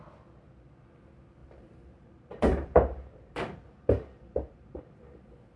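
A small ball landing and bouncing about six times, the thuds getting quicker and fainter as it settles.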